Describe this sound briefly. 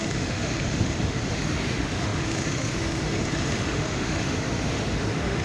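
Tractor engine running steadily under load, pulling a plough through the ground.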